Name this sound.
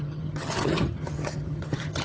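plastic wrap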